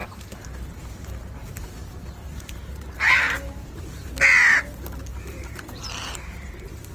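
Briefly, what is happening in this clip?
House crows cawing: about six separate harsh caws at irregular gaps.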